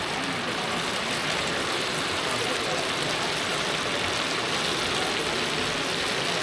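Stinky tofu deep-frying in a wok of hot oil: a steady sizzle.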